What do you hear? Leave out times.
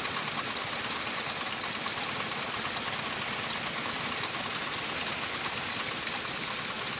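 Kubota ND15 horizontal water-cooled single-cylinder diesel engine running steadily.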